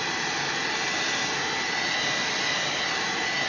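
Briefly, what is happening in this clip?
Hand-held hair dryer blowing steadily, a constant rush of air with a thin high whine, drying freshly stamped ink.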